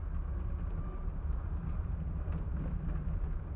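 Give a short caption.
Car in motion heard from inside the cabin: a steady low rumble of engine and road noise, with a few short knocks and rattles from bumps along the way.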